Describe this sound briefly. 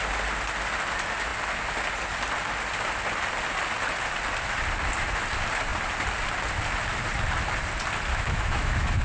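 Steady rain falling, an even hiss.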